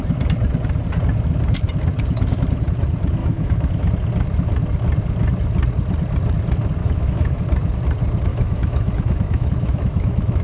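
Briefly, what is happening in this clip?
1944 John Deere Model L's 1.1-litre two-cylinder petrol engine running steadily under load while pulling a plough, with a few brief clicks over it.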